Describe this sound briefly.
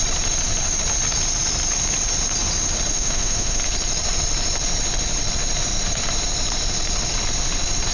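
Night-time chorus of crickets and other insects in tropical forest, a steady, unbroken high-pitched trilling, picked up by a trail camera's microphone, with a faint steady lower tone beneath it.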